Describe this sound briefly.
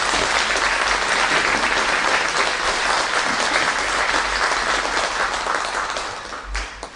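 Concert audience applauding after the guitars' last notes fade.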